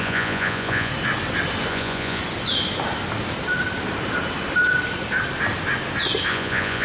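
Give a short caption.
Forest birds and insects.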